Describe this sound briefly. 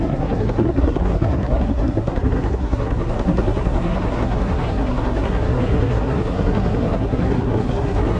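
Bell UH-1 Huey helicopter heard from inside its open-door cabin in flight: loud, steady, rapid blade slap from the two-bladed main rotor over the engine's noise.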